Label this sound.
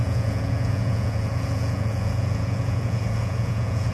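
combine harvester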